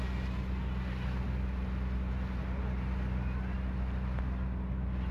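Engine of a kempang, a small wooden passenger boat, running at a steady drone under way, with a constant hiss of wind and water over it.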